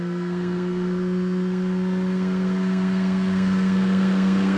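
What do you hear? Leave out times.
Toyota 60 series LandCruiser engine held at steady raised revs.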